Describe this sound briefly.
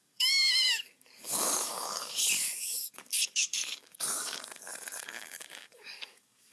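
A person's voice making animal noises for a play hunt.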